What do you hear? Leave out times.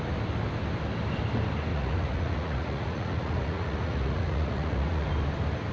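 Steady outdoor background noise: a continuous low rumble with hiss over it and no distinct event.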